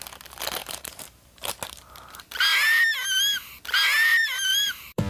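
Crinkling and crackling of a small plastic doll wrapper being torn open and unwrapped. Then come two loud, high-pitched excited squeals from a young girl, each about a second long.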